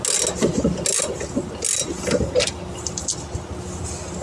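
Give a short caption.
Hand tools on a broken bolt stub under a truck chassis: irregular sharp metal clicks and knocks.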